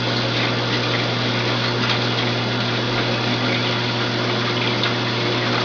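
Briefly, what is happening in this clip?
A reef aquarium's water pump and circulation: a steady low hum under a constant wash of moving water, with a few faint ticks.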